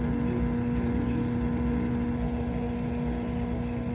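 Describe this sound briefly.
GE dishwasher running mid-cycle.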